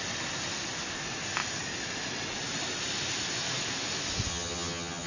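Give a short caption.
Water poured into a hot black iron wok of dried meat over a wood fire, hissing and sizzling loudly as it hits the pan.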